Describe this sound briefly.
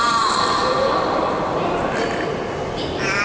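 Beluga whale calling in air with its head raised above the water: two calls that bend in pitch.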